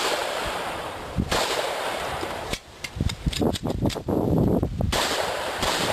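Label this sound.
pistol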